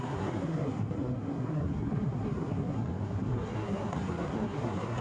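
Motorcycle riding at road speed: a steady rush of wind buffeting the microphone over the running engine and tyre noise.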